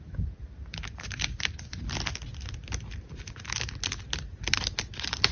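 Plastic wrapping of a photocard packet crinkling and tearing as it is cut open and the cards are pulled out: a run of short, irregular crackles.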